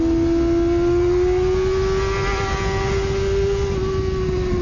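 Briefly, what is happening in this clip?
Sport motorcycle engine running hard at track speed, heard from onboard with heavy wind rush on the microphone. Its pitch rises and falls slowly, with a few brief sharp dips.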